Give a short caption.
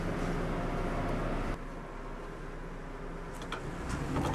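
Steady low hum inside a Kintetsu AONIYOSHI train carriage.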